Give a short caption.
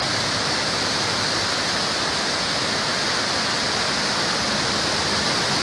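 Piracicaba River running high and muddy through whitewater rapids: a steady, continuous rush of water.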